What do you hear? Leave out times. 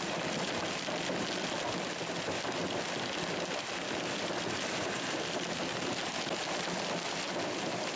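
Severe hail falling heavily, a dense steady hiss of hailstones striking roof, pavement and grass, mixed with rain. It shifts slightly in tone a few times.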